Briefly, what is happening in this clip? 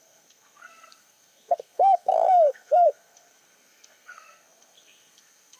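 A caged decoy spotted dove cooing.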